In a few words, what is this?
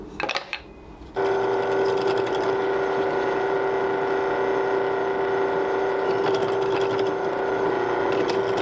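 drill press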